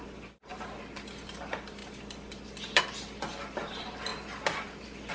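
A utensil stirring peanut butter into simmering broth in a nonstick frying pan, with irregular clicks and scrapes against the pan.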